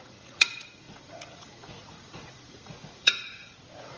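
Metal fork clinking against a plate twice, about two and a half seconds apart, as food is scooped up.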